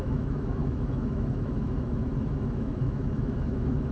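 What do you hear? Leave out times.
Steady low rumble of highway traffic at the roadside.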